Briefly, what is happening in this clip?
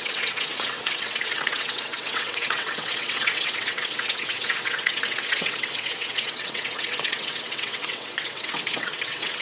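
Chicken fritters deep-frying in hot oil in a stainless steel skillet: a steady sizzle full of fine crackles and pops.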